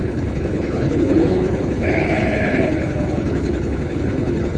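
Young sheep bleating a couple of times, about one to three seconds in, over a steady murmur of voices from the livestock market.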